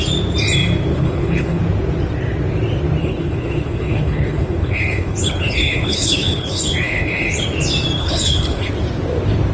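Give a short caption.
Loud, harsh chattering calls of a myna (the jalak Hongkong), in two bouts.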